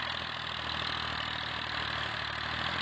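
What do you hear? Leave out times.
Diesel farm tractor engines running and working under load, hauling a trolley loaded with earth through soft clay.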